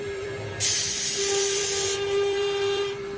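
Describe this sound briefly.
CNC router spindle running with a steady high whine as its small engraving bit cuts into a board. Stretches of loud hissing cutting noise come and go over the whine.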